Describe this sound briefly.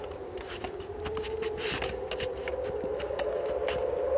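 A low, wavering, howling drone, with irregular crunching steps through snow over it.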